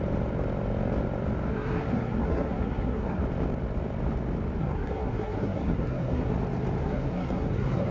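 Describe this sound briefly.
Harley-Davidson V-twin engine running at road speed.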